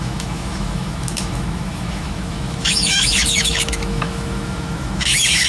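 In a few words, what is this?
marker pen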